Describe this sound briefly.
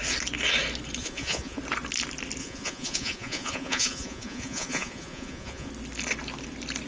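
Close-up eating of a sauce-glazed chicken drumstick: the skin and meat crunching and crackling in many small irregular clicks as it is bitten and chewed, with a few louder bites among them.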